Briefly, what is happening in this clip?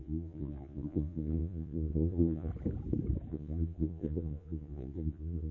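Sea water sloshing and knocking against a phone's microphone held at the surface by a swimmer: a muffled, low, uneven churning with many small thumps.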